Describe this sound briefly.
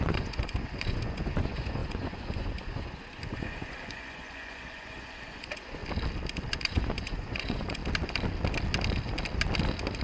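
Wind rushing over the microphone of a camera on a road bike racing at speed in a pack, with a low rumble underneath.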